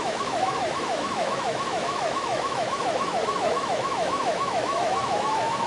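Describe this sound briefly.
Emergency-vehicle siren yelping, its pitch sweeping rapidly up and down.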